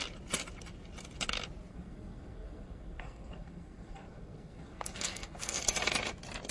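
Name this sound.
miniature dishes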